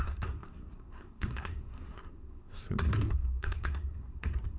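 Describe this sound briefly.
Typing on a computer keyboard: irregular runs of keystrokes with short pauses between them.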